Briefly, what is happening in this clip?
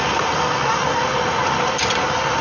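Steady engine-like hum of street background noise.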